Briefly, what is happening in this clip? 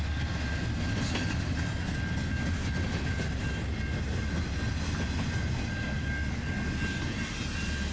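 Double-stack intermodal freight train passing close by: a steady heavy rumble from the rolling cars, with irregular clicks and clacks of wheels over rail joints and a thin steady whine above.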